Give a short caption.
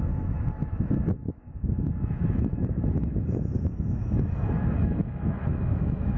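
Boeing 787 jet engines at takeoff climb thrust as the airliner passes close overhead, a continuous loud roar with whining tones that fall slightly in pitch.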